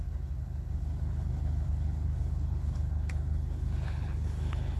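Car engine idling, a steady low hum heard from inside the cabin, with a few faint clicks about halfway through.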